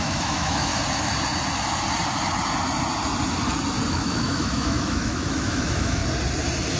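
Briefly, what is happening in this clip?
Fighter jet engine running loud on the ground.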